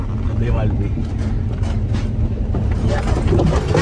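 Low, steady rumble of a Jeep Wrangler's engine and tyres heard inside the cabin as it is driven slowly.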